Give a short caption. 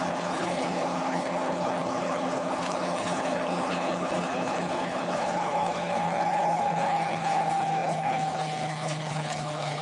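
Detroit Diesel 6V71N two-stroke V6 diesel of a 1980 GM New Look bus running under way, heard from inside the passenger cabin. Its note holds steady.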